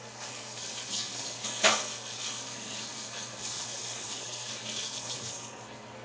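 Kitchen tap running into the sink as hands are washed, with a sharp knock about two seconds in. The water stops near the end.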